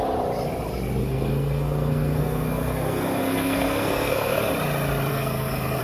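Classic convertible's engine held at high revs during a burnout, its rear tyres spinning on pavement. The revs ease off briefly about four seconds in, then climb again.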